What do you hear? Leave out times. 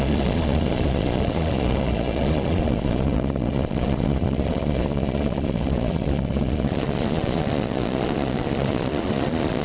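UH-60 Black Hawk helicopter in flight, heard from inside the cabin by the open door.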